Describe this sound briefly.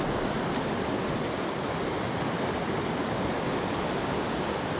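Flowing river water rushing steadily, a constant even hiss with no breaks or changes.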